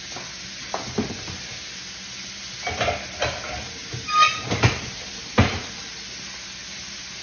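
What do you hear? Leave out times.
Kitchen faucet running in a steady hiss while dishes clink and knock as they are rinsed and set into a dishwasher rack.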